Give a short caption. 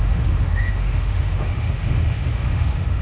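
Steady low rumble of vehicle noise.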